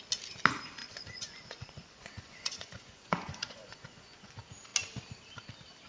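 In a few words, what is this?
arrow shots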